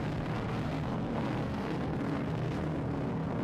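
Steady rumble of a high-rise tower block collapsing in a controlled explosive demolition, so loud that the recording is overloaded.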